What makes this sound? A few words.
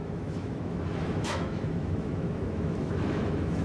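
rifle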